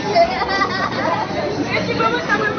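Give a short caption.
Chatter of several people's voices, children's among them, none of it clear words.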